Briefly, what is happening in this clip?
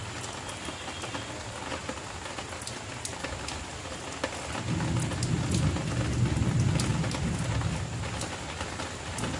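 Light rain falling steadily with scattered drop ticks, in its last stage, almost stopping.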